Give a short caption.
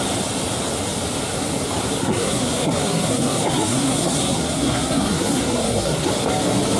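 Train running.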